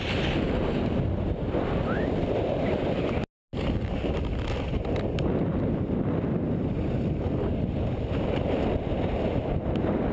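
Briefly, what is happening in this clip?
Wind rushing over a snowboarder's action-camera microphone while riding downhill, a loud steady rumble.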